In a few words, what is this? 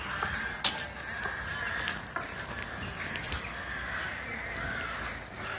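crow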